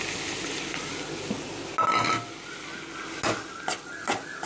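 A cooking spoon knocking against an aluminium kadai while potatoes are mixed into the masala: one loud clang with a brief ring about two seconds in, then several sharp separate knocks.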